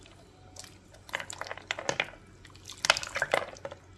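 Ice cubes knocking and clattering in the cold broth of a cucumber and seaweed soup as it is stirred with a wooden spoon in a plastic bowl, with wet sloshing. The clicks come in two quick runs, the second louder.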